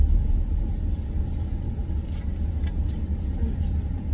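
A moving car heard from inside its cabin: a steady low rumble of road and engine noise.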